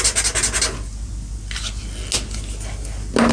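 Silver felt-tip metallic marker scribbling a swatch on black card: about a second of quick, rhythmic scratching strokes. A sharp click follows, then a few knocks and taps as the pen is set down on the table.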